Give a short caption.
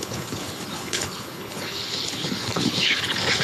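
Griffon and cinereous vultures jostling over a deer carcass: feathers rustling, wings flapping and scattered sharp snaps.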